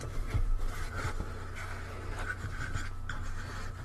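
Light scratchy rubbing of a foam strip being handled by hand and worked into a wooden frame, with a few small clicks.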